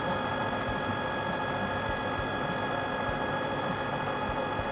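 Food processor motor running steadily with a constant high whine as it whips vegetable-fat cream in its plastic bowl.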